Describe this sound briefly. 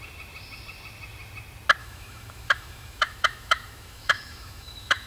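Turkey clucks and cuts.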